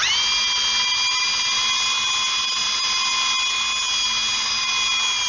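Electric drill spinning up quickly and running at a steady high whine, turning against a carburetor part with valve lapping compound to polish it.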